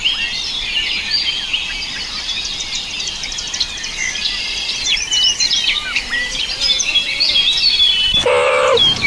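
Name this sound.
animal calls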